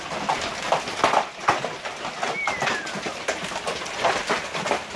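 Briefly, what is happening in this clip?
Hail falling steadily: a dense patter of countless small stones striking the ground and nearby surfaces.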